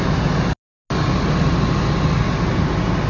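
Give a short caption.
Steady low rumble of a running car heard from inside the cabin.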